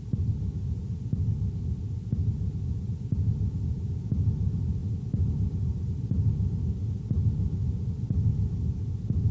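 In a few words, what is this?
soundtrack pulse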